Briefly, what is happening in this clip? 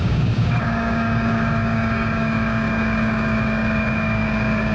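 MV Agusta F4 RR superbike's inline-four engine with heavy wind rush, heard from the rider's seat. Its note falls slowly as the bike slows from high speed.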